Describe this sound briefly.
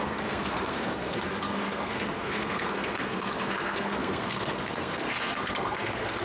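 Two Belgian Malinois eating dry kibble from a plastic bowl: irregular crunching and small clicks of teeth and kibble against the bowl.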